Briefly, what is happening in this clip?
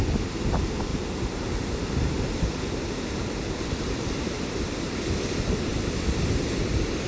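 Storm surf from Hurricane Dorian breaking and washing up the beach, with strong wind buffeting the microphone in a steady low rumble.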